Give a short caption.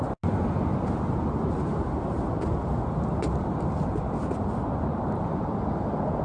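Steady background road traffic noise, an even rumble with no distinct vehicle standing out.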